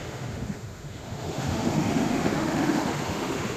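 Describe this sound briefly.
Sea surf breaking and washing up the beach in a steady rush, with wind buffeting the microphone.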